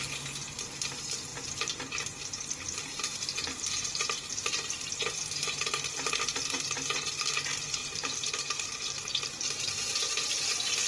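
Hot oil sizzling as green chillies and cumin seeds are dropped in for a tadka (tempering), in a pressure cooker with bay leaves. The sizzle starts suddenly and goes on with a steady fine crackle.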